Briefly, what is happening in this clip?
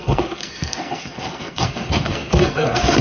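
A knife blade sawing and scraping through packing tape on a taped-up cardboard shipping box, with scattered clicks and rustling.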